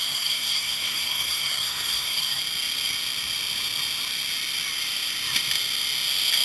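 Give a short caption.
Hydraulic rescue equipment running with a steady high-pitched whine while firefighters cut and spread a vehicle door.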